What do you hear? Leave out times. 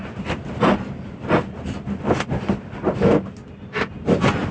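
Bedding being handled as a bed is made: a cloth sheet rustling as it is spread and smoothed over the mattress, with a few soft knocks.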